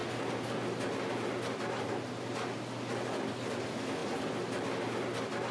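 Commercial kitchen running noise: a steady low machine hum with irregular light clicks and clatter.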